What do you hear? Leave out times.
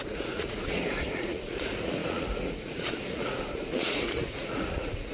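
Skate skis swishing and scraping over a snow trail, with the light clicks of pole plants in a steady stride rhythm.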